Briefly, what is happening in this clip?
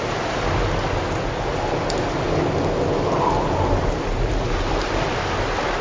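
Steady rain falling on hard surfaces, with a few sharper drip ticks.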